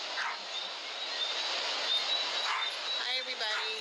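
Ocean surf washing in a steady, loud hiss. Two brief vocal sounds cut through it, and a voice begins near the end.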